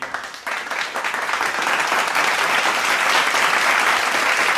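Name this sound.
applause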